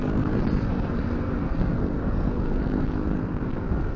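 Motorcycle engine running steadily while riding along, with wind rumbling on the microphone.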